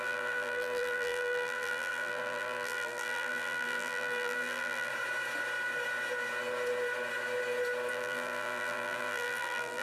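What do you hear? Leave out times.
Electric meat grinder's motor running with a steady whine while grinding venison and beef brisket on the first, coarse grind.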